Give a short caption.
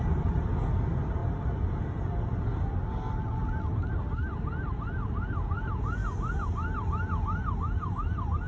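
Emergency vehicle sirens.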